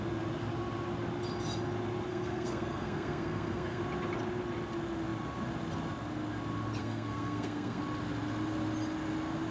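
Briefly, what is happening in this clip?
Case CX75C SR mini excavator's diesel engine running under load while it digs, with the hydraulics working the boom and bucket.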